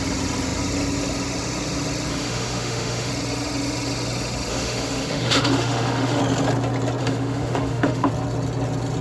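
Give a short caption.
Benchtop drill press motor running steadily while the bit drills a quill-pen hole into a turned cedar block.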